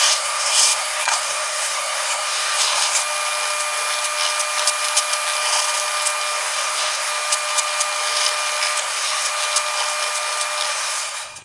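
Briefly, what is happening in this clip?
Fast-forwarded pencil and chisel-tip marker scratching on grid paper: a dense run of rapid, irregular scratches over a steady hum.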